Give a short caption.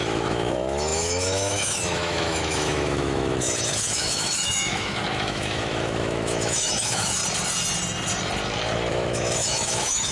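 Four-stroke 139F brush cutter engine running under load as the blade cuts through standing wheat.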